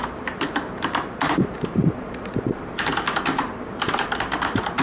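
Penna retro mechanical keyboard with brown switches and chrome keycaps being typed on: quick runs of clacking keystrokes, broken by a pause of about a second and a half in the middle that holds a few deeper thuds.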